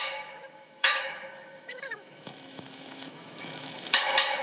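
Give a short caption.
Electric arc (stick) welding on a steel box-section frame: the arc crackles and hisses in short bursts, with a few sharp metal knocks before the first burst.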